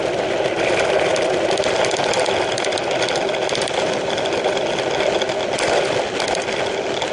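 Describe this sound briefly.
Mountain bike rolling over a dirt trail: a steady rumble of tyres and drivetrain with rattles, and sharp knocks from bumps now and then, heard from a camera mounted on the bike or rider.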